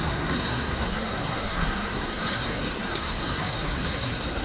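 Steady low wind and road rumble from an electric scooter rolling along a street, with faint high-pitched chirping that comes and goes, longest near the end.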